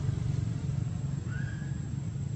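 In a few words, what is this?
vehicle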